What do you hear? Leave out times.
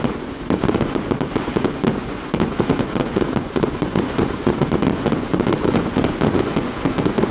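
Fireworks.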